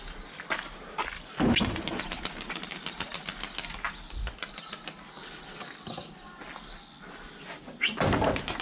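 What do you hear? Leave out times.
Pigeons taking off and flying, a fast clatter of wingbeats that comes in long runs.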